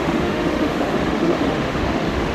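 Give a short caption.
Steady rushing noise with an uneven low rumble: air buffeting the microphone.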